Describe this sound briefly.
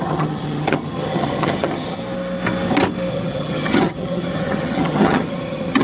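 Tractor loader backhoe's diesel engine running steadily under load, with a constant hum and a steady higher whine, while the backhoe bucket digs into clay soil.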